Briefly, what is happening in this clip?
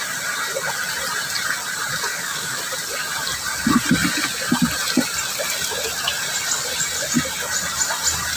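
Small ditch stream flowing swiftly, a steady rushing and babbling of water.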